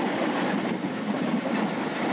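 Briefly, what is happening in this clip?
Moving passenger express train heard from the side of a coach: wheels clattering over the rail joints over a steady rumble.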